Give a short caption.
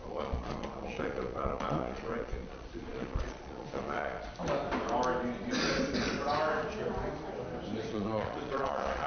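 Indistinct chatter of several people talking at once, with no single clear speaker.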